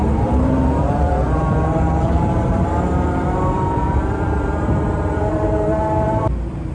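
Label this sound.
tractor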